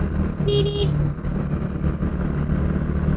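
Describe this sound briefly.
Bajaj NS 160's single-cylinder engine running steadily under load as the motorcycle climbs a ghat road in fifth gear.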